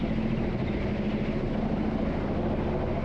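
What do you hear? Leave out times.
Kamov Ka-32 helicopter, with coaxial contra-rotating rotors and twin turboshaft engines, flying overhead.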